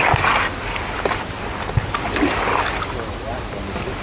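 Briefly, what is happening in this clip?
Fishing tackle being handled at the bank: scattered clicks and knocks as the pole is lifted and shipped back.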